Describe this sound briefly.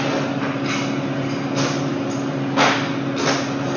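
Bar glassware, bottles and metal tools being handled while a martini is mixed: scattered clinks, knocks and short scrapes.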